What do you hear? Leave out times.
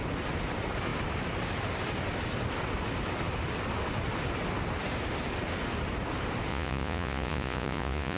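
Steady wind noise rushing over the microphone of a Honda VTR250 motorcycle cruising at about 100 to 107 km/h on an expressway. The bike's running and road noise sit beneath it.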